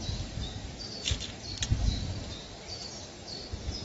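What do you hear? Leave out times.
Wind gusting against the microphone in low rumbles, with a small bird giving a steady run of short, high chirps. A few sharp clicks in between.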